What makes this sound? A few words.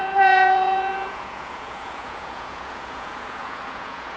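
diesel locomotive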